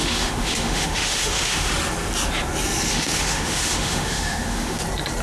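Pages of a glossy paper magazine rustling as it is opened and handled, with a sharp tap about three seconds in, over a low steady hum.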